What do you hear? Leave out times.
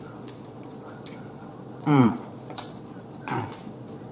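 Snow crab legs being handled and pulled apart by hand: a few sharp clicks of shell.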